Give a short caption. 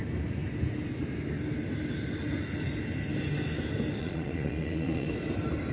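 Double-stack intermodal container train's well cars rolling past: a steady rumble of steel wheels on rail.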